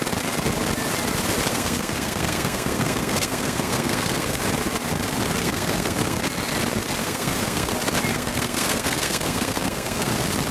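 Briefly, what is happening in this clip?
Indistinct talking over a steady background hubbub in an airport terminal, with frequent crackles through the noise.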